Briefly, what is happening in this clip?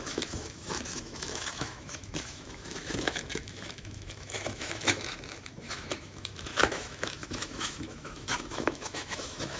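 Duct tape being peeled and torn off a cardboard box and slit with a pocket knife, with the cardboard flaps and packing rustling and crinkling as the box is opened. Irregular short crackles and rips.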